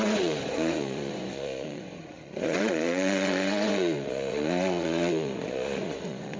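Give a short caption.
Motocross dirt bike engine revving hard and easing off as the rider works the throttle and gears around the track, its pitch climbing and falling with several loud high-rev surges. Heard from a camera mounted on the bike.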